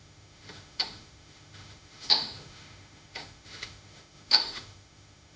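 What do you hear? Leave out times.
Electric toaster with bread toasting, giving off about ten sharp, irregularly spaced ticks, each with a short ring.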